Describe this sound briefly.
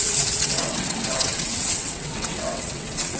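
Granulated sugar pouring from a plastic bag onto a paste in a plastic bowl.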